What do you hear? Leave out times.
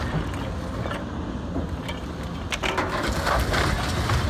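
Komatsu excavator's bucket smashing through a wood-frame house: wooden framing and debris cracking, splintering and crashing down.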